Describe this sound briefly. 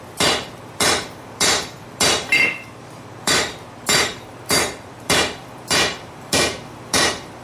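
Hand hammer striking a red-hot 3/4-inch square steel bar on an anvil, drawing out a taper.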